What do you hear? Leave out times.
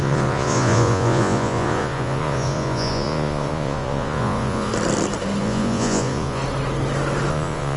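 Electric go-kart driving at speed, heard from onboard. The electric motor's whine shifts and glides in pitch with speed over a steady rush of tyre and wind noise. Short high squeals come now and then as the tyres slide through corners.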